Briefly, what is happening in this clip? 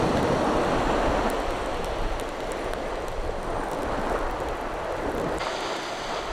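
Seawater washing and splashing, with wind buffeting the microphone.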